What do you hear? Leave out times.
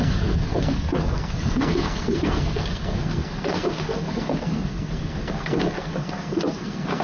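Water lapping and slapping against the hull of a small boat.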